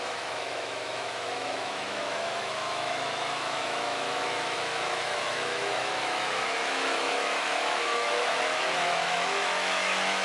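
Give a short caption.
Exhaust note of a Subaru Exiga 2.0GT's turbocharged flat-four, fully warmed up and revved with the car standing still.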